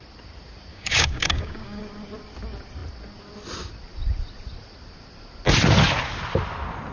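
A .243 Winchester Savage Axis rifle fires once about five and a half seconds in, a sharp crack followed by a long decaying echo. Two sharp clicks come about half a second in, and insects buzz steadily in the background throughout.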